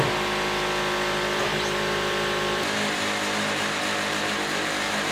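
Yanmar diesel engine of a Wood-Mizer sawmill running steadily, with one sharp knock near the start; its note shifts about halfway through.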